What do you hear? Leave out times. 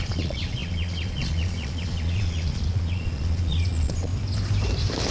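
Rustling and scraping of loose potting soil as a gloved hand digs through it.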